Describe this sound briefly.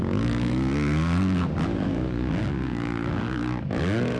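Motocross bike engines revving on a dirt track, the pitch climbing and dropping again and again as throttles open and close through the jumps.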